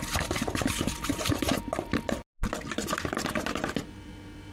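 A metal spoon stirring a thick yogurt and spice marinade in a stainless steel bowl: soft wet squelching with quick clicks and scrapes of the spoon against the metal. It breaks off briefly midway and stops about four seconds in.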